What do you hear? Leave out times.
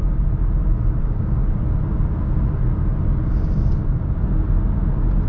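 Jeep Avenger's 1.2-litre turbo petrol engine and road noise during a drive: a steady low rumble throughout.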